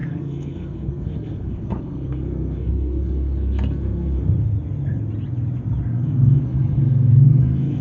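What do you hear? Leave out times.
Dog chewing and tearing raw meat from a metal pot, with small wet clicks and gulps, and birds chirping in the background.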